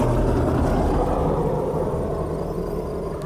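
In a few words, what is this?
motor vehicle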